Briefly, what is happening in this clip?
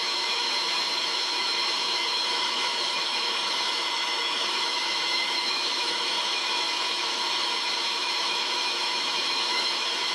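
Wet and dry vacuum cleaner motor running steadily with a high whine, mounted on a homemade water-filtration bucket and sucking plaster dust off the carpet through its hose.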